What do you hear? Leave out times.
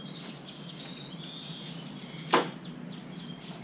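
Birds chirping in short repeated high notes throughout.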